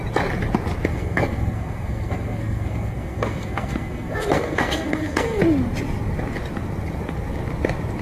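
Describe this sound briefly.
Tennis balls struck and bouncing on a hard court.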